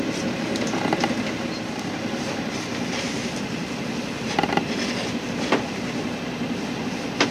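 A sailboat's engine running steadily as the boat motors out of its marina slip, with a few sharp knocks and clicks from the deck and rigging.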